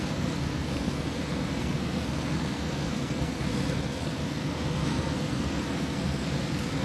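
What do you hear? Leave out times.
Steady engine and road noise of a vehicle driving at road speed, a constant low rumble that does not change much.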